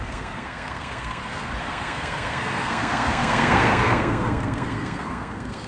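A car driving past, its tyre and engine noise swelling to a peak about three and a half seconds in and then fading away.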